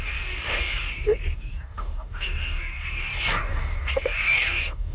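A man's high-pitched, squealing laughter in short fits, cat-like in pitch, over the steady low rumble of a train carriage.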